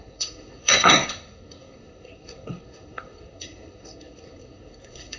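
A china dinner plate clattering once on the counter as it is handled and lifted, about a second in, with a small click just before it and a few faint taps of handling afterward.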